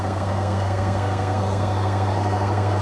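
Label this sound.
hum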